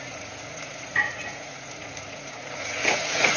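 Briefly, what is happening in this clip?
Onion, tomato and spice masala frying in oil in a clay pot.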